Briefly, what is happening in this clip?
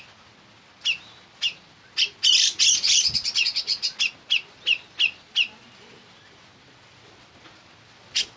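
Cucak jenggot (grey-cheeked bulbul) singing in short, high, sharp notes.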